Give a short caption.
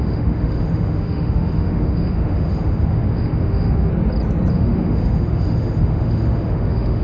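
Steady low rumble of an Amtrak train's diesel locomotives running as the train rolls slowly toward the platform, with a faint, regular high ticking throughout.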